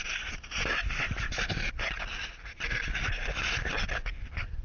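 Handling noise on a handheld action camera: irregular scraping and rubbing against the microphone as the camera is held and swung round, over a steady low wind rumble.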